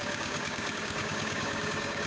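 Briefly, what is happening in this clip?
Small stationary engine of a generator set running steadily, with a fast, even beat.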